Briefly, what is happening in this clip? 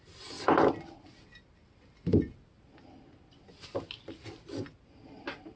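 A small screwdriver and screws clinking and tapping against a cast iron level body as its fittings are screwed back on. The knocks are scattered.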